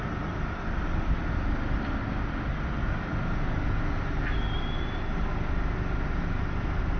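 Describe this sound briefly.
SBB Re 460 electric locomotive and EW IV passenger coaches rolling along the platform.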